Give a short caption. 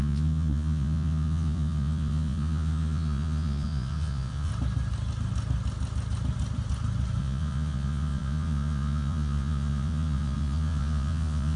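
A fast-road 2-litre Ford Zetec four-cylinder engine idling steadily in a 1961 Ford Anglia van.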